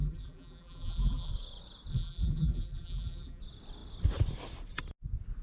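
Insect chirping in a fast, high run of pulses that stops about three seconds in and returns briefly near the end, over low gusty wind rumble on the microphone. A couple of sharp clicks come about four seconds in.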